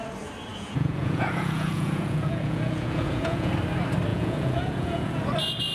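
A motor vehicle engine starts up abruptly about half a second in and runs steadily, with voices over it. Near the end it gives way to a brief high beep.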